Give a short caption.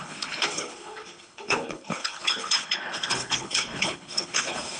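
Aluminium tubes, frame rails and small bolts of a fishing cart being handled during assembly: irregular metallic clinks, taps and rubbing as parts are fitted together.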